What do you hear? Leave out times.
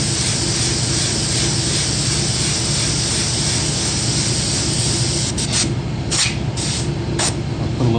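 Airbrush spraying paint onto a T-shirt.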